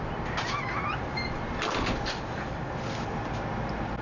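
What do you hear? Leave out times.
Steady outdoor road-traffic rumble.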